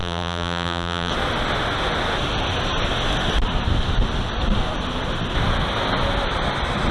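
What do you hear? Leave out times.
Steady rushing noise of falling water, typical of a mini-golf course's artificial waterfall.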